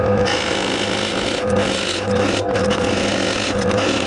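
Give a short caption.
Pillar drill motor running steadily while a Forstner bit bores into plywood, with the scrape of the cutting.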